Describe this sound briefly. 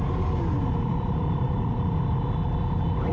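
Many motorcycle engines running together in a slow-moving group ride, a dense steady drone.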